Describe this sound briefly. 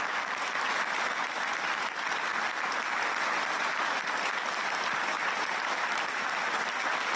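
Steady applause from an audience, an even, sustained clatter of many hands clapping.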